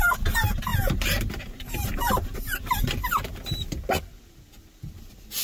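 A dog whining: a run of short, high-pitched whimpers, one after another, for about four seconds, then dying away. A sharp click about three and a half seconds in.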